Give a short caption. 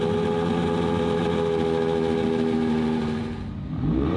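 High-revving supercar engine held at high revs.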